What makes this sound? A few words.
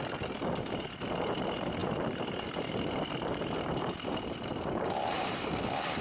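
chainsaw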